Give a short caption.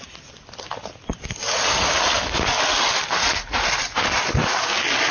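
Hands pressing and kneading rice and rice bran powder on a woven plastic sack to make fish bait.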